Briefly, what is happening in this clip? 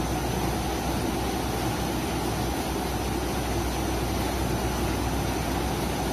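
Automatic car wash running: big rotating brushes scrubbing a van under water spray, over a steady low machine hum.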